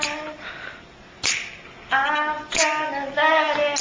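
A woman singing a cappella in held notes, snapping her fingers in time about once every second and a quarter; the snaps are the loudest sounds.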